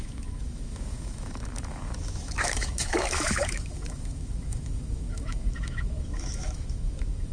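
Wind rumbling on the microphone while a hooked bass is fought on a spinning rod and reel, with a short louder burst about two and a half seconds in.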